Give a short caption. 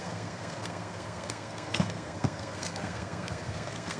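Plastic courier mailer bag crinkling and crackling as a knife pierces it and a hand pulls the torn plastic apart.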